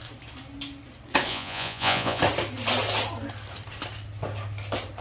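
Wrapping paper being torn and crumpled as a toddler pulls it off a gift box, loudest from about one to three seconds in, with a few shorter rustles after.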